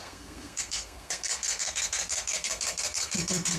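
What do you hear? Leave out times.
Clockwork mechanism of a wind-up toy chick running.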